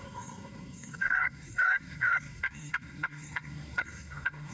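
Wild turkey calling loudly: three longer notes followed by a run of about eight short, sharp notes, a little over three a second.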